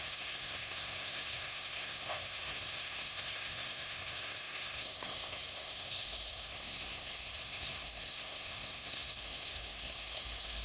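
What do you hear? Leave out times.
Chicken pieces on skewers frying in hot oil in a pan, a steady sizzle with a few light clicks.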